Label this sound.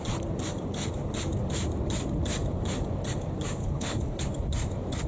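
spray bottle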